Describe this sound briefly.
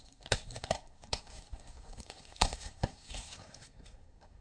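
Trading-card packs and blaster boxes being torn open by hand: wrappers ripping and crinkling, with many quick clicks and taps of cards and packaging being handled.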